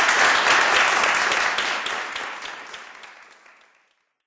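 Audience applauding, a dense patter of many hands clapping, which dies away about three and a half seconds in.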